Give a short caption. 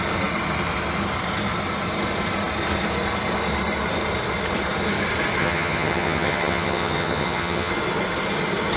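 Sound-fitted OO gauge model diesel multiple units running: a diesel engine sound from the decoder's small speaker, with the running noise of the model on the track.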